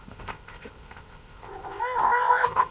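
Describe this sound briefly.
A flock of young Harco and Tetra laying-hen pullets making short, scattered calls.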